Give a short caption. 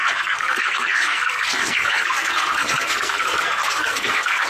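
A large flock of 25-day-old broiler chickens calling all at once: many high calls overlapping in a dense, steady chorus.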